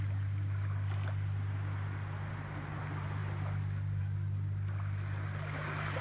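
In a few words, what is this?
sea waves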